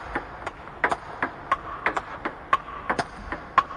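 Table tennis rally: a celluloid ball hit back and forth by rubber paddles and bouncing on the table, a quick series of sharp clicks about two to three a second, some with a short ping.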